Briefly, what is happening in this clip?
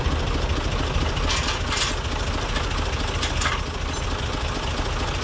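Tractor diesel engine running steadily, with a fast low throb.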